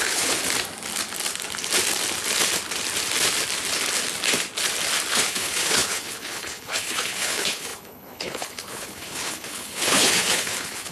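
Clear plastic packaging bag crinkling and crackling as it is handled and pulled open to unwrap a pair of jeans, with a short lull about two-thirds of the way through.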